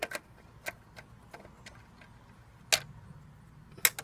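Scattered light metallic clicks and taps of a screwdriver working the wire terminals of an RV converter's 12-volt fuse block, with one sharper click about three seconds in.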